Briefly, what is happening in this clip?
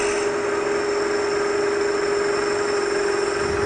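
Milling machine spindle running with a steady whine while a drill bit cuts through the hub of a cast aluminium flywheel.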